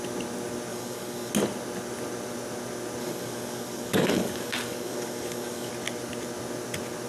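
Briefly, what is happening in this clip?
Scattered light clicks and taps of small metal and plastic parts being handled as a metal retainer is fitted into the body of a Mercury outboard impulse fuel pump during reassembly.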